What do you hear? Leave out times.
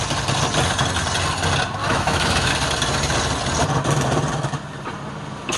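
Wood lathe motor running with a steady low hum while a hand-held turning chisel cuts a spinning wooden spindle, a rough, steady scraping of the blade on the wood.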